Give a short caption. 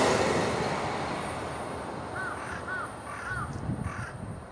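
JR Hokkaido KiHa 54 diesel railcar passing close by.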